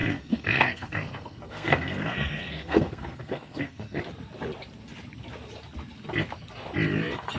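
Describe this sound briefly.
Small black piglets grunting in short bouts as they root in loose soil.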